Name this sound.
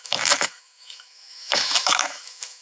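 LEDs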